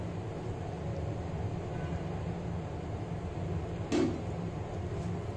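Two sharp clicks of a utensil or lid against a cooking pan, about two seconds apart, over a steady low hum.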